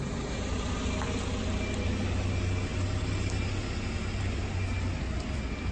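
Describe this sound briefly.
Road vehicle noise.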